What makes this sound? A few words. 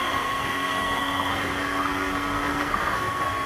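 outboard motor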